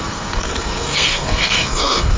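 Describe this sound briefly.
A steady high-pitched insect trill, like a cricket, with low wind rumble and a few faint soft rustles.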